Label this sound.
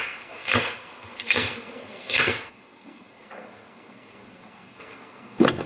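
cooking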